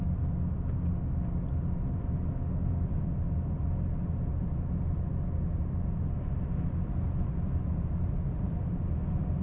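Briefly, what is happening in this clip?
Volvo FH540 truck's 13-litre inline-six diesel engine running steadily at highway cruise, with road and tyre noise, a low, even drone throughout.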